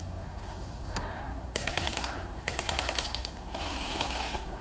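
Airsoft guns firing two short bursts of rapid clicks, about two seconds in and again about a second later, followed by a short hiss.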